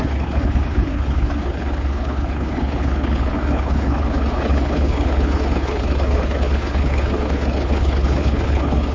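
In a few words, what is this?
van engine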